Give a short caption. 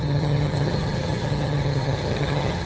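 Heavy diesel demolition machinery running steadily, a deep constant engine drone, with a few faint knocks of concrete being broken.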